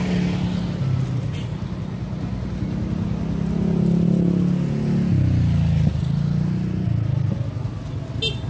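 Motorbike engine running close by, its note rising and then dropping suddenly about five seconds in. A short high squeak comes near the end.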